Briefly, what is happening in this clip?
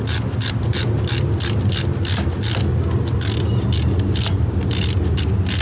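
Socket ratchet clicking in quick runs as the bolts holding a new ignition coil and its ground wire are tightened in a 1999 Mazda B3000's engine bay, over a steady low hum.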